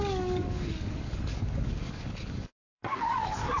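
A little girl's voice singing a last drawn-out "la" that dips and then rises in pitch, fading out within the first second, over a steady rumble of wind on the microphone. The sound cuts out completely for a moment about three seconds in, then a man starts speaking.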